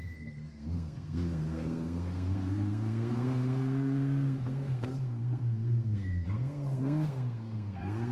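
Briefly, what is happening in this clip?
A race car engine repeatedly revving up and falling back as the car accelerates and brakes through the slalom course.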